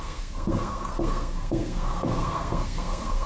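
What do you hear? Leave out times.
Dry-erase marker drawing on a whiteboard: a run of short strokes with a thin squeak, and sharp taps as the tip meets the board, about eight in all.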